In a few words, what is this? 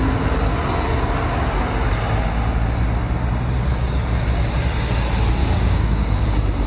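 car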